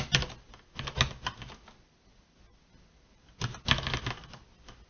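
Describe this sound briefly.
SteelSeries 6Gv2 mechanical keyboard with Cherry MX Black switches being typed on.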